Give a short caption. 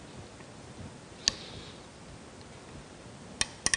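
Scattered light clicks of a micrometer and gauge pins being handled and set against a machine-slide dovetail.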